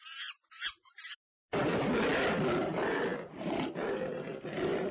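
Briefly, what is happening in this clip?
Monkey chattering in five quick repeated calls.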